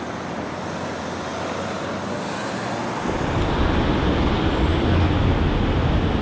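Steady city street traffic noise blowing in gusty wind. About three seconds in, the recording switches to a Rode shotgun VideoMic with its high-pass filter off, and a heavy low wind rumble takes over: this microphone is very sensitive to wind at low frequencies.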